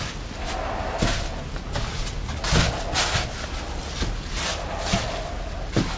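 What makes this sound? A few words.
paintbrush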